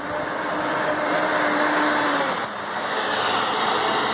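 Heavy truck driving by: a steady engine hum over a loud rush of road noise that swells to a peak about two seconds in.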